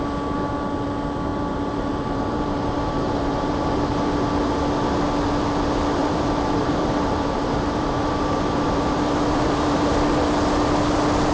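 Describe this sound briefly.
Onboard sound of a Multiplex FunJet Ultra RC jet in flight.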